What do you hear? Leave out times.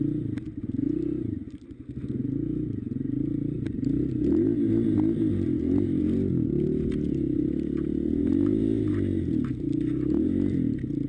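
Honda CRF150F dirt bike's single-cylinder four-stroke engine running and revving up and down under throttle.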